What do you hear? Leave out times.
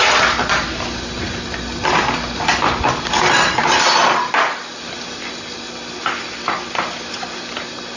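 Lean ground beef sizzling in a frying pan over high heat while a plastic spatula breaks it up and stirs it, with repeated scrapes and knocks against the pan. Later the spatula scrapes the cooked beef out of the pan onto a ceramic plate.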